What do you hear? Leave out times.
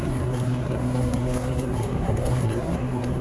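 Car driving along a road, heard from inside the cabin: steady engine hum and road noise.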